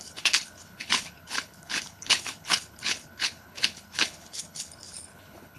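Hand pepper mill grinding peppercorns in quick, regular twists, about two and a half gritty grinding strokes a second, stopping about four and a half seconds in.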